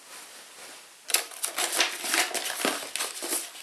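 Paper rustling and crinkling as flyers and samples in a box are handled, a quick run of crackles starting about a second in.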